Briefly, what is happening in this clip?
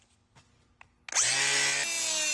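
Small power cutting tool spinning up with a rising whine and cutting through the car's thin floor-pan sheet metal around a rust spot.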